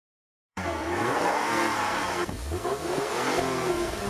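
Car engine revved through a large-bore exhaust, the pitch rising and falling in repeated revs with a brief dip about two and a half seconds in. It starts suddenly a moment in.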